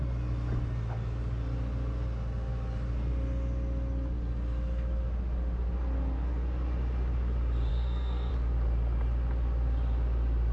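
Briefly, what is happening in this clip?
An excavator's diesel engine runs steadily.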